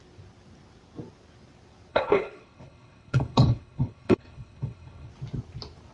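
Sharp clinks and knocks of a measuring cup and wire whisk against a stainless-steel mixing bowl, the loudest pair about two seconds in, followed by a few lighter taps as the whisk starts moving in the bowl.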